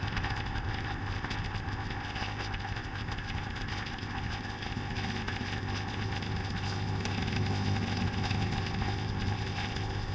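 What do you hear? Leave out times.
Motor scooter engine running at road speed.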